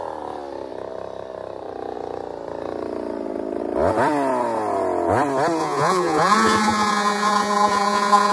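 Ported big-bore Holtzfforma 372 two-stroke chainsaw idling after a cut. About four seconds in it is blipped a few times, then held wide open at a steady high pitch as it cuts into a log, at close to 13,000 rpm.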